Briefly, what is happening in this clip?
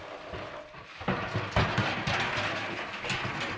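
A rusty steel barrel rolled and shoved over loose wooden floorboards and out of the barn doorway.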